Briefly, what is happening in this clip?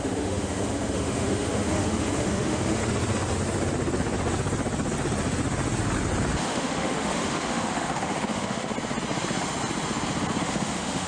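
Kamov Ka-52 attack helicopters running, their coaxial rotors and turbine engines heard across several shots. The sound changes abruptly a few times: steady engine tones over a continuous rotor noise.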